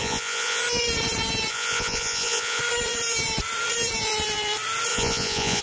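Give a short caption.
Handheld mini rotary tool (mini grinder) with a thin cut-off disc whining at high speed, its pitch sagging again and again as the disc is pressed on stripped, rusty screw heads to heat them loose from the plastic washing-machine top.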